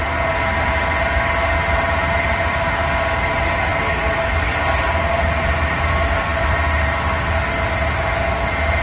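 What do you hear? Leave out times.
Steady machine drone: a low rumble under a constant whine made of several fixed tones, holding at an even level.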